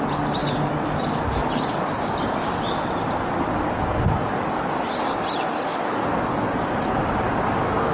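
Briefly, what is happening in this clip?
Small birds chirping in short repeated bursts over a steady low rumble.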